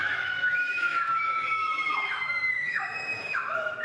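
High-pitched wailing cries from a woman's voice, held long notes that slide up and down between pitches, at times two voices at once.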